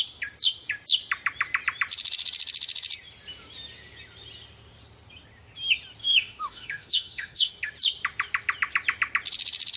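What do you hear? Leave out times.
A songbird singing in four repeated phrases, each a run of sharp chirps and quick sweeping notes that ends in a fast rattling trill, with short quiet gaps between the phrases.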